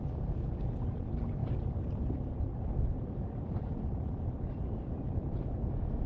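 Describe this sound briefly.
Steady low rumble of wind and choppy water around a small inflatable boat, with a few faint ticks.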